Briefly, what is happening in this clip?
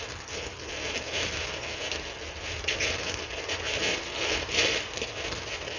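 Lightning Hero ground fountain firework spraying sparks with a fine hissing crackle.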